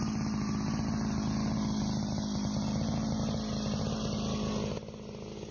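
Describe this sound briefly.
Backpack petrol brush cutter running at high throttle while cutting tall, thick grass, its pitch rising and falling with the load.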